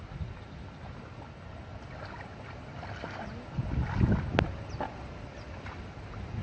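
Boots wading through shallow, muddy paddy water: low sloshing splashes as the legs pull through, strongest about four seconds in and again near the end, with one sharp click between them.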